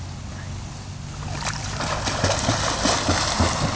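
Swimming-pool water splashing and sloshing as a child dives headfirst under the surface. It starts about one and a half seconds in, grows louder, and has a run of sharp splashes in the second half.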